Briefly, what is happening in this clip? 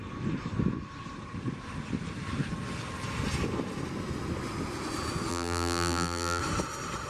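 Airbus A319 jet airliner on final approach.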